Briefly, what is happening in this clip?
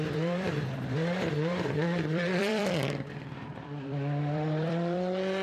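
Rally car engine worked hard.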